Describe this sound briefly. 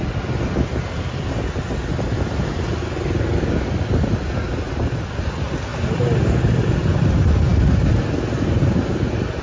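Motorbike riding through city traffic.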